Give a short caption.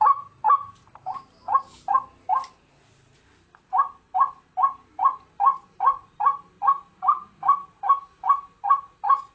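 Recorded bird call played back from a lure cassette through a car cassette head unit.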